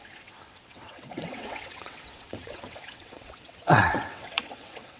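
Lake water slapping and lapping softly around a small boat or raft, with one louder splash about four seconds in.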